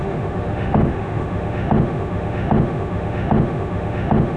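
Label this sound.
knocking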